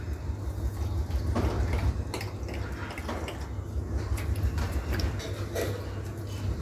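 Doberman lapping water from a steel bowl: irregular wet clicks and small splashes over a steady low rumble.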